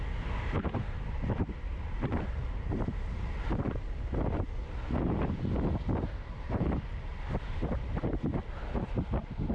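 Wind buffeting a GoPro's microphone on a fast downhill bicycle descent: a loud, continuous rumble that surges unevenly in gusts.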